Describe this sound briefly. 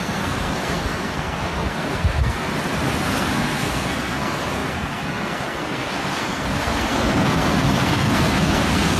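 Ocean surf.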